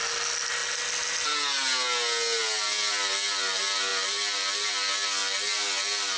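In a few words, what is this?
angle grinder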